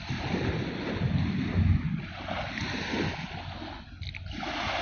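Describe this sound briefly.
Small waves washing onto the shore, swelling and fading, with wind rumbling on the microphone.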